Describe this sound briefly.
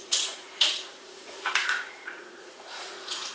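Handling noise from small plastic toy parts as a Playmobil figure's backpack is fiddled with and taken off: a few scattered light clicks and rustles, over a faint steady hum.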